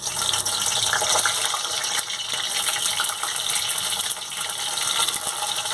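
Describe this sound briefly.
Hot refined vegetable oil sizzling in a metal wok as stuffed pointed gourds (parwal) are laid in to fry: a steady hiss with light crackling.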